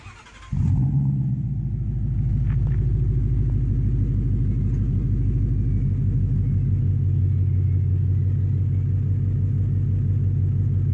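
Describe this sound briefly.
2017 Ford Mustang GT's 5.0 Coyote V8 through a Magnaflow Competition Series cat-back exhaust.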